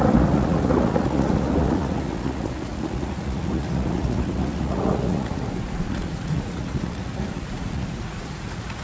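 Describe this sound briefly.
Rain falling steadily during a thunderstorm.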